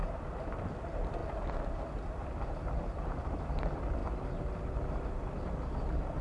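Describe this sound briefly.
A car driving at a steady pace: a low, steady engine and road rumble.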